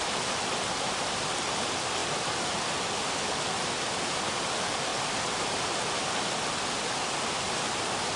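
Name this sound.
waterfall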